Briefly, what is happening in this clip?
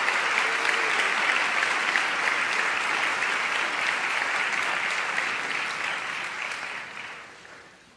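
Audience applauding.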